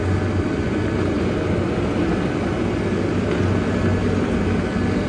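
XWOW R2 robot vacuum and mop running across a tile floor: a steady, very quiet whirr with a low hum underneath.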